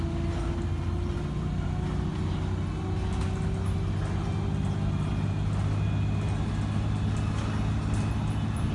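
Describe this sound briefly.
A KMB bus running on the road.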